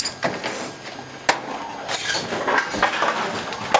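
Plastic dog crate with a wire door being unlatched and opened, sharp metallic clicks and knocks with rattling, the loudest about one and a half seconds in. Near the end the crate rattles as a Belgian Malinois climbs out.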